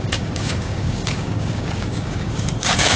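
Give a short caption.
3-mil plastic sheeting crinkling and rustling in several bursts as it is handled.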